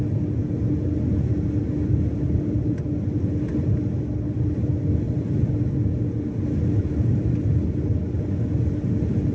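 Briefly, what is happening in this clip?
Iveco Stralis 570XP truck's Cursor 13 straight-six diesel running steadily while cruising on the motorway: a low rumbling drone with an even hum, mixed with road noise.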